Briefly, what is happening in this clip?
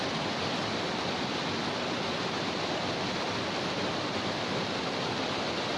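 Shallow rocky river flowing over stones and boulders, a steady, even rush of water through the riffles.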